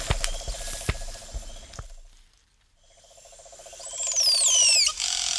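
Produced jungle ambience: a rhythmic trilling animal chorus with regular soft knocks fades out to silence in the middle. It then fades back in, with several quick falling bird-like whistles near the end.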